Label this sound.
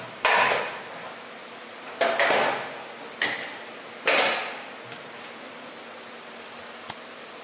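knocking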